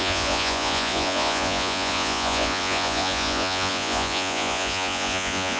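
Steady rushing of water, an even hiss that does not let up.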